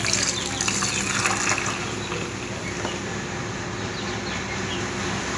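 Egg-and-milk pudding batter being poured from a bowl into a metal cake tin over set caramel: a faint liquid pouring sound that swells about half a second in, then runs on more evenly.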